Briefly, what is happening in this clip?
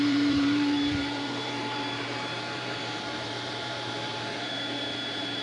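Electric blender motor base running empty, with no jar fitted.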